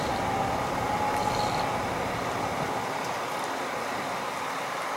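Highway traffic going by: a steady rush of tyre and engine noise, with a low rumble that fades about three seconds in.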